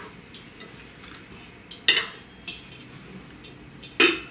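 A metal fork clinking and scraping against a ceramic plate while pulling meat off a piece of fried fish. There are a few sharp clinks, the loudest about two seconds in and again near the end.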